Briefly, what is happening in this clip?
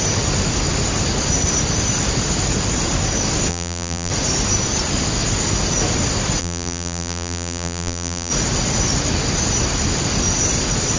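Steady hiss of an old recording, with crickets chirping continuously in a high band behind it.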